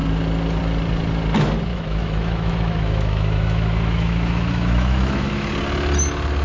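1963 Ford 2000 farm tractor engine running steadily while plowing snow, with two sharp knocks near the start and about one and a half seconds in. Its note shifts and grows deeper and stronger a little after four and a half seconds in.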